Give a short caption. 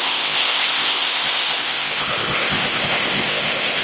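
Steady rushing of running water.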